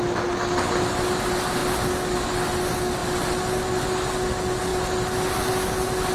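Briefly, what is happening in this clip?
Onboard sound of a radio-controlled model airplane's motor and propeller at full power through the takeoff run and climb: a loud, steady high-pitched drone over rushing noise.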